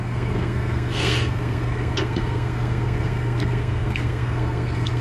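A steady low hum, with a short soft slurp from a mug about a second in and a few faint clicks.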